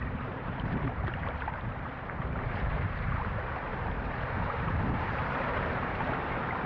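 Wind buffeting a camera microphone, over the wash of small waves running up shallow surf.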